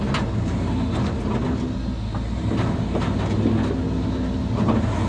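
Turbocharged 5.9 L Magnum V8 in a 1951 Dodge one-ton truck running at steady low revs under light throttle while driving off-road. Scattered knocks and rattles come through as the truck jolts over rough ground.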